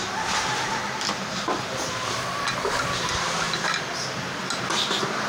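Scattered clicks and clinks of hand tools and parts being picked up and set down, irregular, with the loudest clatter about four and a half seconds in.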